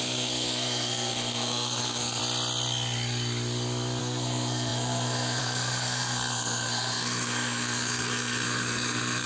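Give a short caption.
Engine of a power sprayer running steadily at a constant speed, a continuous drone that holds one pitch throughout.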